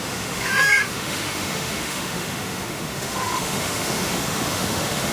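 Small surf washing onto the beach, a steady hiss of breaking water. About half a second in comes a short high-pitched cry that bends in pitch, and a fainter brief one a few seconds later.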